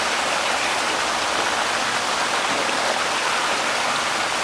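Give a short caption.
Steady rushing of flowing water, an even hiss that holds at one level throughout without a break.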